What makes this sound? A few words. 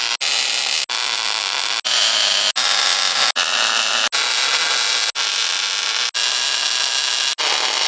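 welder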